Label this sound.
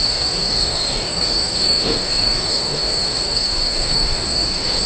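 insects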